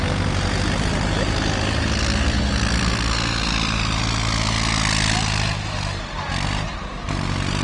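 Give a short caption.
Modified farm tractor's engine working hard through deep mud and water, its pitch rising and falling with the throttle, over a rushing haze of splashing spray.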